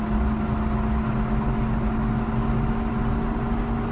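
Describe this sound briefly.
Steady low machine hum with a constant tone running through it, unchanging throughout.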